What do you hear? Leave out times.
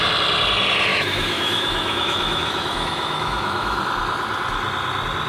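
Radio-controlled scale MAN truck driving: a steady engine-like running sound with a high whine.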